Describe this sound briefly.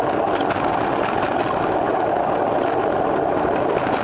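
A train running along the track, heard from its caboose: a steady, unbroken noise of wheels on rails that holds at one level throughout.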